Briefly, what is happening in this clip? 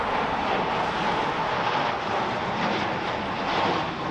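Gulfstream G650ER business jet climbing out after takeoff, its two Rolls-Royce BR725 turbofans giving a loud jet roar with a strong whine.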